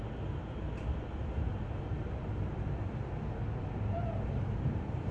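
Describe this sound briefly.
Electric commuter train running, heard from inside the carriage.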